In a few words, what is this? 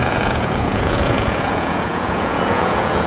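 vehicle engine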